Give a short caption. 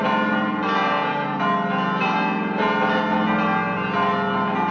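The eight church bells of a bell gate, weighing from 220 kg to 2800 kg, ringing together as a peal. Many overlapping strikes at different pitches over a deep hum, steady and unbroken.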